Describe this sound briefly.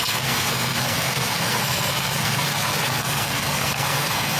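Shallow creek water running steadily over rocks.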